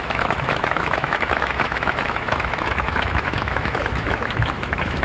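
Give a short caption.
Audience applauding.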